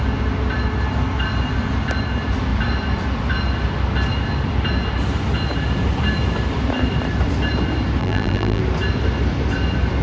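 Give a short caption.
Amtrak passenger train behind an ACS-64 electric locomotive rolling slowly through the rail yard: a steady rumble with faint high tones that come and go above it.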